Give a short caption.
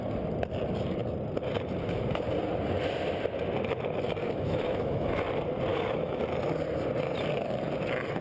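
Skateboard wheels rolling steadily over smooth concrete, with a few small clicks.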